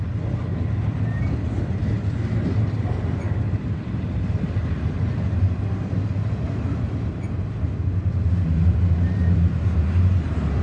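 Norfolk Southern double-stack intermodal freight cars rolling past on the rails with a steady low rumble, growing a little louder near the end.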